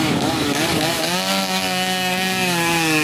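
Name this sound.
chainsaw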